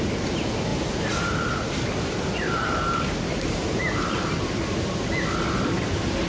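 An animal calling: four short whistled notes, each a level tone, several starting with a quick upward flick, over steady background noise.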